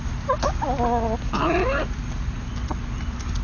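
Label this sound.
chicken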